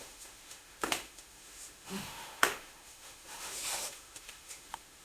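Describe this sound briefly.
Irregular knocks and clinks of metal tankards being handled and set down on a wooden table, about a dozen scattered strokes.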